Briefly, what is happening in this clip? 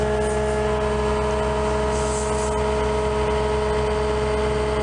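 Hi-Ranger TCX55 bucket truck's hydraulics whining steadily over its Cummins ISC diesel engine running at raised speed while the boom is operated.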